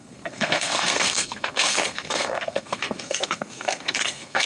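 Newspaper pages rustling and crinkling as they are handled, in an irregular run of short crackly rustles that starts just under half a second in.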